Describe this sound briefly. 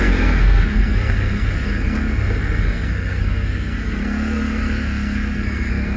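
Can-Am Renegade 1000 ATV's V-twin engine running while riding through snow. The engine note rises and falls with the throttle.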